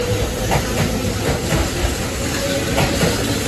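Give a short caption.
Kintetsu 'Aozora' charter train pulling out of the platform.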